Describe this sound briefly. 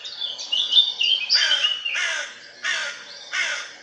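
Small birds chirping and twittering in many short, quick calls, some falling in pitch.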